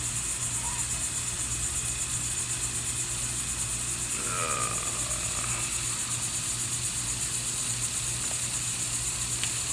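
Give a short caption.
A steady low mechanical hum from a running machine, with a steady high hiss over it.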